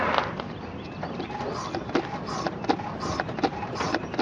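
Repeated clicking from the front suspension or steering of a 2003 Chevy Impala, about two to three sharp clicks a second, after a short rushing noise at the start. The owner doubts, without being sure, that the intermediate shaft is the cause.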